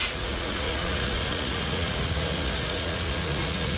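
Bench grinder motor running steadily with a low hum, driving a leather polishing wheel as steel scissors are held against it, giving an even hiss.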